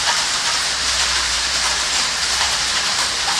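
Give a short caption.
Three-rail tinplate model trains running on curved track.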